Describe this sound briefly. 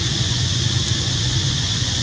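Outdoor ambience: a steady high drone of insects over a low rumble.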